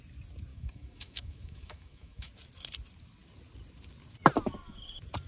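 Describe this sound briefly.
Scattered sharp knocks and clicks.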